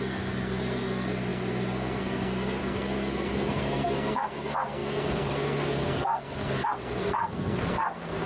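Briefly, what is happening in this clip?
A pickup truck's engine approaching and growing steadily louder as it comes down a dirt track.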